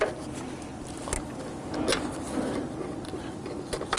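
Plastic vapor canister purge solenoid being pressed and worked down into the intake by gloved hands: low handling noise with three light, sharp clicks.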